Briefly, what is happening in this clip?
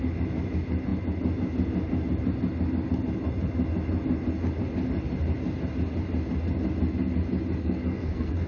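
Train running along the track, a continuous steady rumble of wheels on rails.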